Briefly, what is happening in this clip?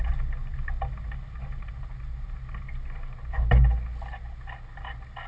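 BD-4 light aircraft's piston engine and propeller running, with wind rushing over the wing-mounted camera as the plane rolls out and taxis.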